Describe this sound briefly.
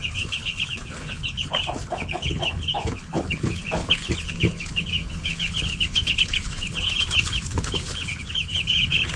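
A brood of 10-day-old broiler chicks peeping.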